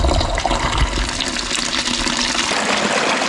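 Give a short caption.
Running water: a spout pouring from a pipe in a stone wall and a small stream splashing over mossy rocks.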